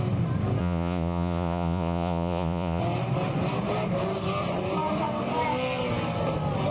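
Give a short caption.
Several banger-racing cars' engines running and revving together on the track, pitches rising and falling over a steady low rumble.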